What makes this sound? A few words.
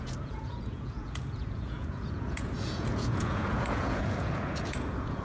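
footsteps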